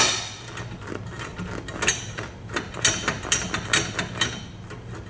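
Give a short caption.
Metal clicks and knocks of a VW Beetle gear shift lever and shift rod being worked through the gears in a bench mock-up, the rod moving in a new Delrin bushing.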